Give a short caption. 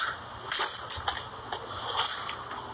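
Paper pages of a notebook rustling and rubbing as they are handled close to a phone's microphone.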